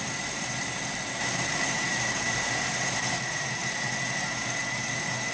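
Kenwood stand mixer's motor running steadily at speed with a high whine, its whisk beating Italian meringue while it cools after the hot sugar syrup has gone in.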